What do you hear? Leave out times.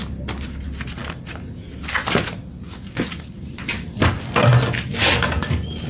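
Cement-sack paper being handled, folded and cut with scissors: irregular crisp rustles, snips and light metallic clicks, clustered in bursts.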